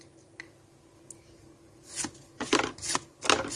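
Pokémon trading cards being slid one past another in the hands as a pack is sorted through: short papery swishes and flicks. They come in a quick run starting about two seconds in, after a near-quiet start with one faint click.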